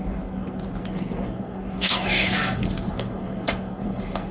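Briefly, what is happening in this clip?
Scattered light clicks and handling noises of small tools and parts at a repair bench.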